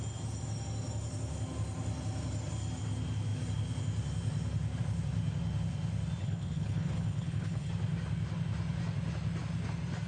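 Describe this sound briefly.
2TE10U diesel locomotive running on the move, its 10D100M two-stroke opposed-piston diesel engines giving a strong, steady low throb, with train wheels clacking over rail joints.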